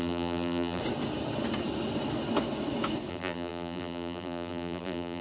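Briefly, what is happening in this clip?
Handheld butane torch burning with a steady hiss as it is aimed at kindling, with a few faint cracks.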